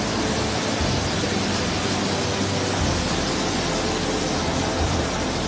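Muddy floodwater rushing in a fast torrent, a loud steady noise of churning water.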